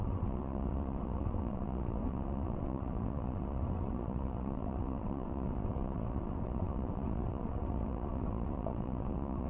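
Steady, even background hiss and low hum of room tone, with no distinct events.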